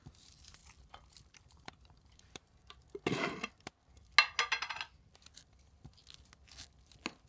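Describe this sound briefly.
Close-miked eating sounds of a person chewing food, with scattered small clicks and mouth smacks.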